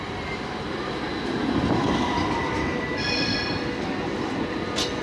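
Tram pulling into the stop and rolling past close by, its wheels running on the rails, loudest about two seconds in. A brief high-pitched squeal about three seconds in, and two sharp clicks near the end.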